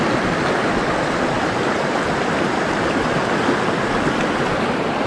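Steady rush of a fast, shallow mountain river running over rocks in a riffle.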